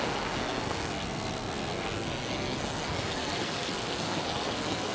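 Steady rushing noise of sea surf on the beach, mixed with wind, with no distinct events.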